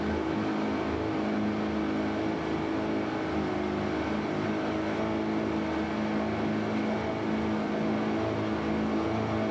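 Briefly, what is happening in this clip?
Yamaha outboard motor running steadily at cruising speed, driving an aluminium skiff, with water rushing past the hull.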